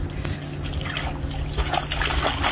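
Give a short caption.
Dogs walking on thin, wet river ice: scattered clicks and crunches of paws on the ice, over a steady low hum.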